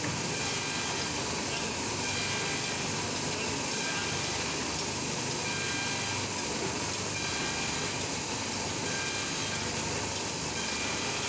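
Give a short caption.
Polygraph hook-thread (Smyth-type) book sewing machine running steadily while sewing folded book signatures: a continuous mechanical clatter with a faint high tone recurring at an even rhythm through each sewing cycle.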